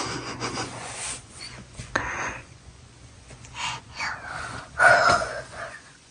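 A toddler's soft breathy sighs and small vocal sounds, with a brief louder vocal sound about four and a half seconds in.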